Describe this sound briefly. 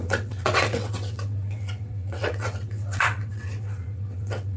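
Perfume packaging being handled: scattered light rustles and taps.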